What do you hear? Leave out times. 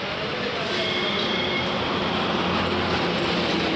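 A road vehicle passing on the highway.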